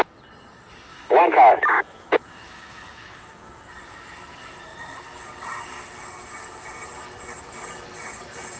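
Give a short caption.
Amtrak Acela trainset sounds a short horn blast.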